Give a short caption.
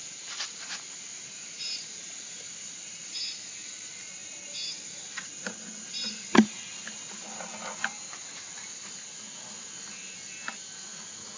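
Steady high-pitched insect chirring.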